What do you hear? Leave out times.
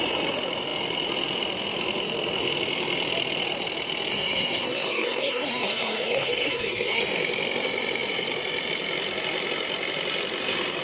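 Radio-controlled model crawler bulldozer running while it pushes sand, with a steady high whine from its drive and a rattle from its tracks.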